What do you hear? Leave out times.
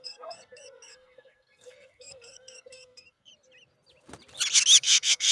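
Black drongo nestlings begging with rapid, high-pitched chirps.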